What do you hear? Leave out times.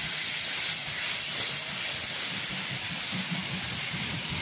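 German class 52 steam locomotive 52 4867 hissing loudly as steam blows from its open cylinder drain cocks while it moves past.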